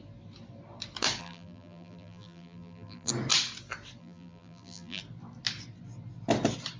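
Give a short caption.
Irregular clicks and knocks of the plastic and metal parts of a Lenovo ThinkPad T440 laptop being handled during reassembly, including a screwdriver on the heatsink screws and a RAM module being pressed into its slot.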